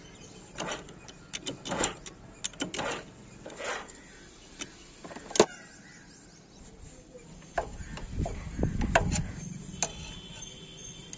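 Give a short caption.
Scattered metal clicks, clinks and knocks of hand tools and engine parts as the clutch assembly and right-side crankcase cover are fitted to a Hero Honda Passion Pro engine.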